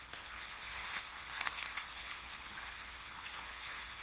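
Steady hiss with scattered crackling clicks, the background noise of a recording, with no voice in this pause.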